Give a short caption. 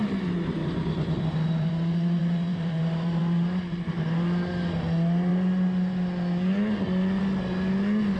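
Polaris 600 Switchback Assault snowmobile's two-stroke twin running under way.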